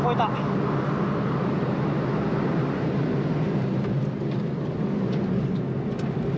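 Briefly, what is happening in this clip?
Suzuki Swift Sport ZC33S's 1.4-litre turbocharged four-cylinder, fitted with an upgraded stock-shape turbo, running hard at speed, heard from inside the cabin as a steady engine drone.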